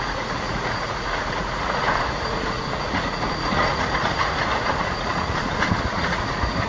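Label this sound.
steam locomotive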